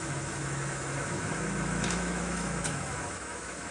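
A low, steady background hum, with two faint, brief rustles about two and three seconds in.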